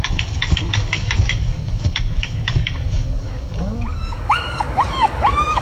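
A string of short, sharp clicks, about three a second, then a dog whining and yipping in high, rising-and-falling cries from about four seconds in.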